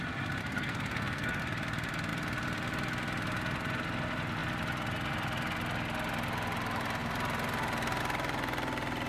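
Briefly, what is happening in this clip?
Single-cylinder diesel engines of two-wheel walking tractors running with a fast, even beat while pulling trailers loaded with rice sacks.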